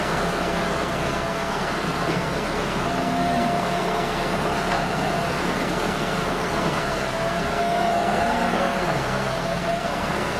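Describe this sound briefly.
Tractor engine running steadily at constant speed while it powers a hydraulic bale cutter slicing a round silage bale, with a steady high tone over the engine hum.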